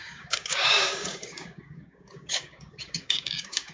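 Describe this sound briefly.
Computer keyboard typing: quick, irregular key clicks.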